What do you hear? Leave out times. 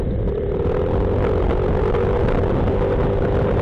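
Motorcycle riding on a wet road: heavy wind rumble on the bike-mounted camera's microphone, with the motorcycle's engine running steadily underneath, its pitch wavering a little.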